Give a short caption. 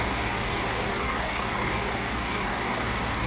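Freightliner M2 roll-off truck's Mercedes-Benz diesel engine running steadily.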